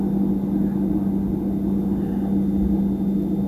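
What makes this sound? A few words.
antenna connector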